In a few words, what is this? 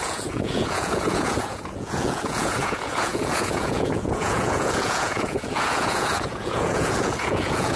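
skis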